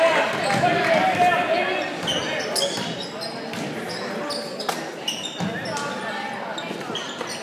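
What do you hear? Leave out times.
Basketball bouncing on a hardwood gym floor during a game, with spectators' voices and shouts, echoing in the large hall.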